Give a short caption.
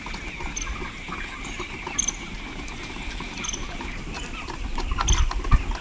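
A flock of broiler chickens: scattered short, high chirps over a constant crackle and patter of birds moving in litter.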